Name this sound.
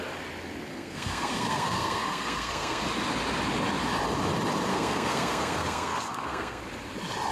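sea waves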